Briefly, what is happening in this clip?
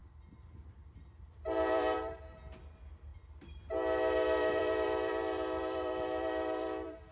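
Norfolk Southern freight train's multi-chime diesel locomotive air horn sounding the grade-crossing signal: long, long, short, long.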